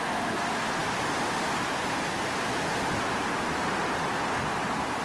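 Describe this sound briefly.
Steady rushing road noise of street traffic, a loud even hiss with no clear engine note.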